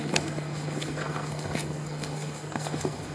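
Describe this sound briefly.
Footsteps of several people walking in shoes on concrete: irregular sharp scuffs and taps, over a steady low hum.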